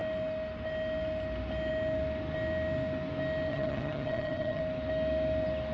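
Railway level-crossing warning signal sounding a steady high beeping tone, briefly broken about once a second, as the crossing barrier comes down to warn of an approaching train.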